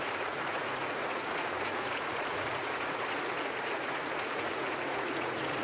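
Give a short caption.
Concert hall audience applauding steadily: a dense, even clapping from many hands that neither builds nor fades.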